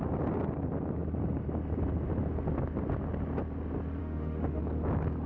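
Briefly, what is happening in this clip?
ATV engine running steadily with a low drone as it is ridden along a dirt road, with wind buffeting the microphone.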